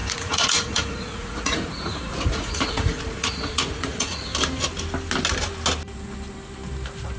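Metal spoon clinking and scraping against a metal cooking pot and its perforated insert while boiled pumpkin slices are lifted out, a string of irregular clinks with the loudest clatter about half a second in.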